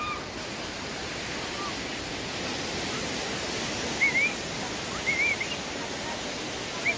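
River water rushing steadily over boulders in shallow rapids. A few short high chirps sound over it from about three and a half seconds in.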